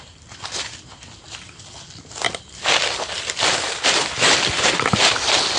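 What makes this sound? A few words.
footsteps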